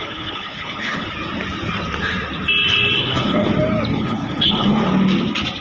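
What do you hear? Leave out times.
Outdoor traffic noise with a car driving by, and two short, loud, high-pitched blasts.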